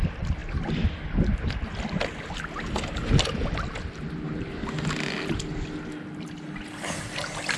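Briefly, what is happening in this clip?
Water splashing and lapping against a boat's hull as a swimmer strokes alongside, with short sharp splashes, wind buffeting the microphone, and a steady low hum.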